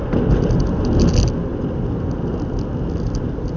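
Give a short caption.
Car driving at moderate speed, heard from inside the cabin: steady low road and engine rumble.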